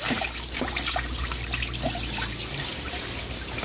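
Water trickling and splashing, with scattered small clicks and knocks over a low steady rumble.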